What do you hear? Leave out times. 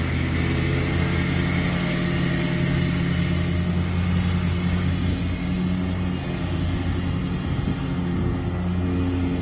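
Zero-turn riding mower's engine running steadily while cutting grass.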